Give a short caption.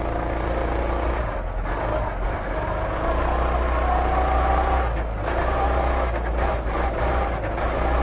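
Rental go-kart engine heard onboard, its pitch rising on the straights and falling off into the tight corners, over and over.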